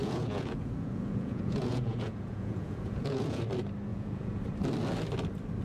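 Honda car driving on a snowy road, heard from inside the cabin: a steady engine and tyre hum, with the windshield wipers scraping across the glass in a swish about every second and a half.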